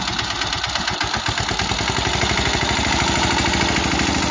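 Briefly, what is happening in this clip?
Mahindra Yuvraj 215 tractor's single-cylinder diesel engine running steadily under load while pulling a cultivator.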